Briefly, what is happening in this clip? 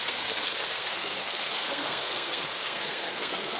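Swift, swollen floodwater rushing and churning past a riverbank: a steady, even rushing.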